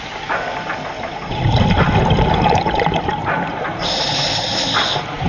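Scuba diver breathing through a regulator underwater. A loud bubbling rush of exhaled air comes about one and a half seconds in, then a hissing inhalation, then another exhaled bubble rush near the end.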